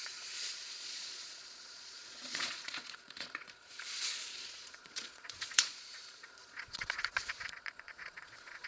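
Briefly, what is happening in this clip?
Metal spoon stirring halved plums and sugar in a stainless steel pot, knocking and scraping against the pot's side in repeated sharp clinks.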